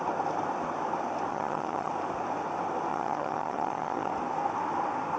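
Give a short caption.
Steady muffled rushing of pond water heard through an underwater camera.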